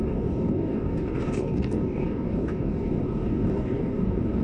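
Airbus A320neo jet engines and airflow heard inside the passenger cabin: a steady low rumble with a faint, even high hum over it.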